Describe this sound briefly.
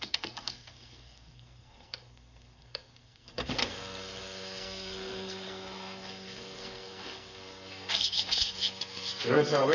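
Typing on a keyboard: quick bursts of clicking keystrokes with short pauses between.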